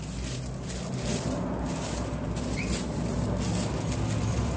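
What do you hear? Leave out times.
Paper pattern rustling and sliding over cloth as it is handled and smoothed into place, in short repeated scrapes over a steady low hum.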